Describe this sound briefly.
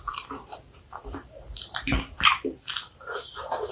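Close-miked chewing and wet mouth smacks of a person eating kottu roti with his fingers: an irregular run of soft clicks and squelches.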